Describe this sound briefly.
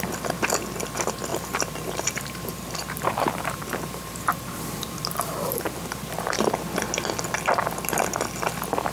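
Close-miked chewing of cheese-filled hamburg steak in sauce: wet mouth clicks and smacks at an uneven pace.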